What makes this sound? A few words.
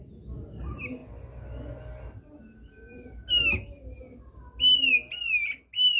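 songbird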